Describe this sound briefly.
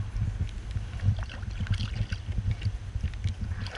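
A hooked dogfish splashing at the surface beside a kayak as it is lifted out of the water, with water slapping the hull. Wind rumbles steadily on the microphone throughout.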